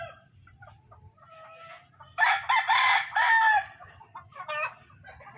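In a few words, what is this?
rooster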